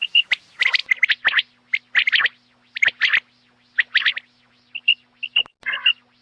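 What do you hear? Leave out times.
Common quail calling.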